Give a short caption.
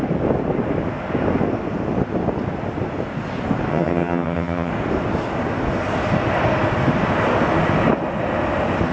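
Jet engines of a LATAM Cargo Boeing 767 freighter on the runway: a steady rushing noise that grows gradually louder.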